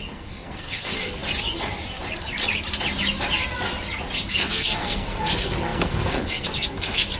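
Budgerigars chirping: a stream of short, high chirps one after another, some louder than others.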